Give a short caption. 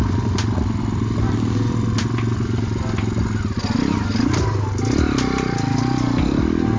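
Pitbike engine running while riding a rough trail, its revs rising and falling.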